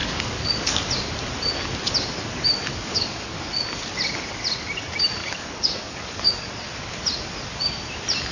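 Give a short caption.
Outdoor ambience.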